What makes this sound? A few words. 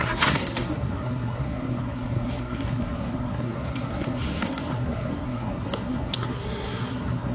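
clicks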